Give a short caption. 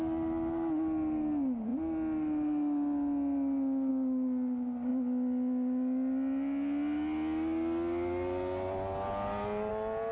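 Suzuki GSX-R600's inline-four engine, heard from onboard, running hard at high revs. The pitch climbs through each gear and drops sharply at each of five upshifts.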